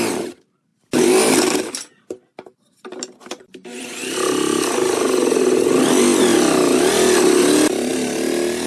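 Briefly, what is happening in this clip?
Electric drill boring holes through a wooden board with a spade bit, its motor running under load.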